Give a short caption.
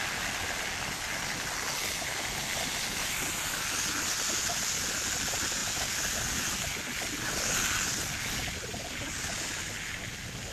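Electric hedge trimmer running steadily as it clips a pine's foliage.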